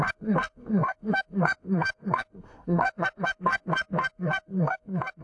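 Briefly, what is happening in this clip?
Hunters' goose calls blown hard and fast.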